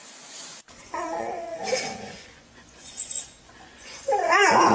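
A dog whining in high, wavering cries: a short one about a second in, then a louder, longer one from about four seconds in.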